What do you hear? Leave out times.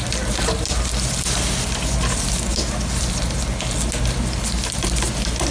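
Two size 4 Allen keys turning a screw out of a Luggie scooter's handlebar joint base: faint, irregular small clicks and scrapes of the keys on the screw, over a steady low hum.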